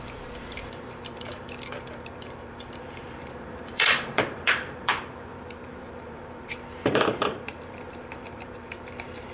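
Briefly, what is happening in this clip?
Small metal parts and tools clinking and knocking against a metal plate as they are handled.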